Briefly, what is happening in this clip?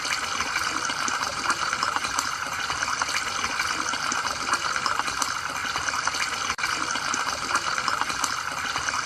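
Steady bubbling and trickling of aquarium water, stirred by the tank's sponge filter and air line.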